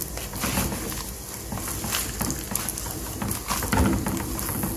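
Spatula stirring and tossing a crisp fried mix of mango pieces, onions and peanuts in a clay pot: irregular scraping with scattered light clicks and knocks of pieces against the pot.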